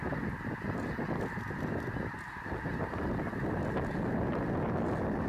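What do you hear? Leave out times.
A large flock of snow geese calling in flight.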